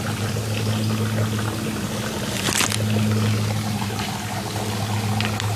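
A low steady hum, with one sharp click a little under three seconds in and two fainter clicks near the end.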